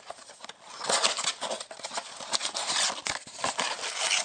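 A cardboard trading-card blaster box being opened by hand, its flaps pulled and folded and the packs handled inside, making an irregular run of scraping, rustling and sharp clicks.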